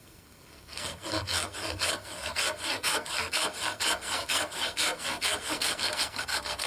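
Hand pruning saw cutting through a small branch in quick back-and-forth strokes, about four a second. The sawing starts about half a second in and stops shortly before the end.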